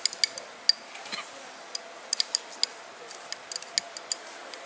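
Light, irregular clicking and tapping of a metal rod against a small glass bowl as coloured sand is packed inside to build a sand-art picture. About twenty quick taps, each with a brief glassy ring.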